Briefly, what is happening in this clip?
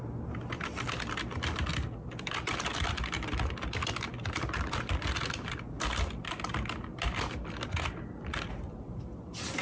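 Typing on a computer keyboard.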